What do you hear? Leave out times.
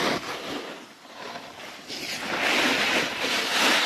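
Edges scraping and hissing over hard-packed snow as the camera-holder slides down a groomed slope, mixed with wind on the microphone, swelling and fading in long surges.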